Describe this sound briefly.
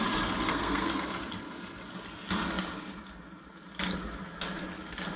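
HO-scale model diesel locomotive's small electric motor whirring as it runs slowly along the track, with a few sharp clicks from the wheels and track. It is sluggish and hesitant even with the DC transformer turned all the way up, which the owner takes as a sign that it needs servicing.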